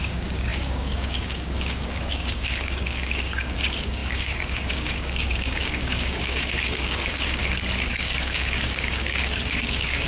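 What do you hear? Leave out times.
A chorus making a rainstorm with their bodies.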